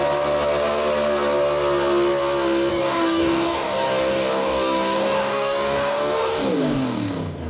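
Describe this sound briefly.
Truck-pull pickup's engine held at high revs under full load while dragging the weight-transfer sled.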